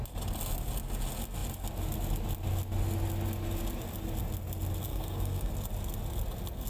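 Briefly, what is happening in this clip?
Stick (shielded metal arc) welding on a large steel pipe joint.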